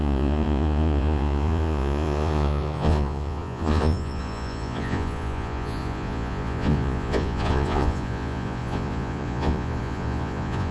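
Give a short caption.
Mack LEU front-loader garbage truck with a Heil Half/Pack body and Curotto Can at work: the engine runs and rises in revs several times, with repeated metal knocks and clanks from the truck's cart-handling mechanism.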